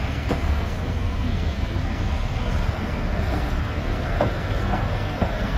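Road traffic: cars driving past along the street, a steady low rumble of tyres and engines.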